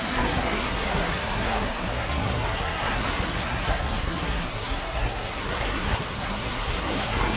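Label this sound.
ocean waves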